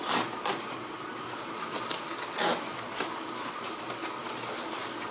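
Rope laces being pulled and adjusted through the eyelets of a knit Yeezy 350 V2 sneaker: faint rustling with a few brief scrapes, the loudest a little under three seconds in.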